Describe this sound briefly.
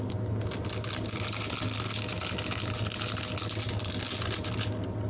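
A paper packet of sesame seeds and seaweed flakes shaken over noodles in a pan, in two spells of crinkling and pattering, over a steady low hum.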